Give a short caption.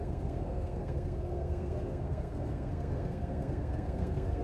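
Scania L94UB city bus with its 9-litre straight-six turbodiesel running steadily under way, a low, steady drone through the gearbox.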